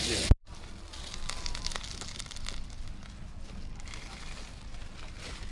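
Sausages frying in a cast iron skillet on a camp stove: a steady sizzle, then after a sudden cut a louder crackling and popping that gradually fades.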